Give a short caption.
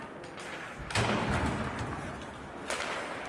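Ice hockey play along the rink: several sharp knocks and bangs against the boards and glass.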